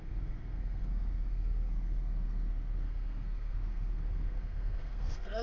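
Steady low rumble of a minibus on the move, its engine and road noise heard from inside the cabin. A voice starts speaking near the end.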